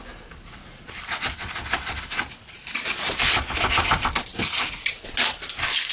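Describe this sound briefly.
Plastic one-handed bar clamps being released and taken off a glued-up knife handle: irregular clicks and clattering knocks, with rustling of masking tape between them.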